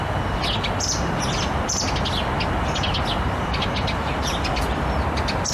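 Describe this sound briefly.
Small songbirds chirping.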